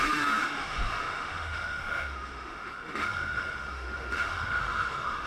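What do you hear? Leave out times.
Dirt bike engines revving up and down unevenly, with twigs and brush scraping and clattering against the bikes.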